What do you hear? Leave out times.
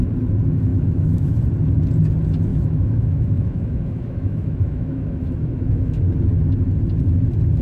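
Car driving, heard from inside the cabin.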